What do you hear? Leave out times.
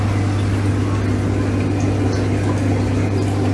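Running water in a reef aquarium system, splashing and trickling over a steady low pump hum.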